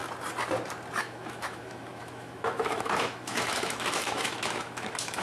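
Cardboard packaging knocking a few times, then a plastic anti-static bag crinkling and crackling as a graphics card is handled in it, from about two and a half seconds in.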